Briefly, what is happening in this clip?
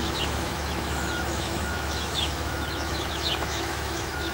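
Small songbirds chirping repeatedly in quick, short downward-sweeping notes over a steady low background hum.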